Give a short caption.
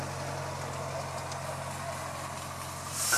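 Steady low hum on the platform of a steam traction engine standing with its throttle shut.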